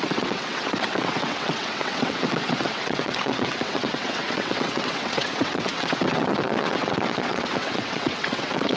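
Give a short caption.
Heavy rain falling steadily on forest foliage and a wet path, with many sharp close drop hits.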